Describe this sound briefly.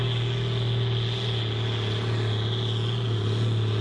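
Ford TW-25 tractor's diesel engine running hard under full load while pulling a weight-transfer sled, with a steady high whine above the engine note.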